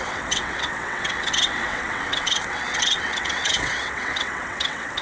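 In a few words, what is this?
finch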